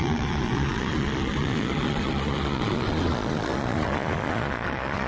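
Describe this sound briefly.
TerrainHopper electric off-road mobility vehicle driving on a concrete floor.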